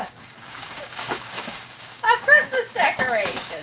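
Gift wrapping paper crinkling and tearing as a boxed present is unwrapped, with a person's voice breaking in from about two seconds in, louder than the paper.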